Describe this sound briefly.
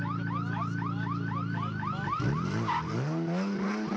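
Turbocharged Toyota Supra Mk4 engine revved again and again, its pitch sweeping up and falling back in quick blips.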